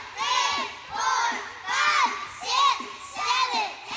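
A group of preschool children singing together loudly, close to shouting, in short repeated bursts that come in a rhythm.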